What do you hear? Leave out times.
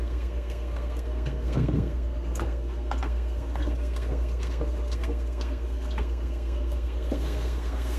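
Sewing machine stitching a name patch onto a club vest.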